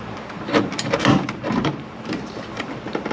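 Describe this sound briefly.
Scattered knocks and clunks as a 2021 Ram Power Wagon tail light is worked loose and pulled straight back out of its mount.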